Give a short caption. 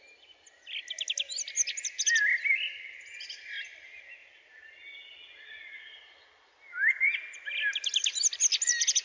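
Birdsong.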